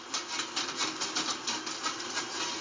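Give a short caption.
Countertop blender motor running with an old mobile phone inside the plastic jug, the phone clattering and knocking against the jug and blades in rapid, irregular hits.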